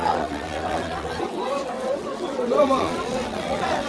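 Indistinct voices of people talking and chattering, with no other sound standing out.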